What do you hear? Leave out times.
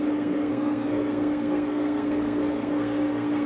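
Cotton candy machine running: its spinning head motor hums steadily at one pitch while floss is spun out.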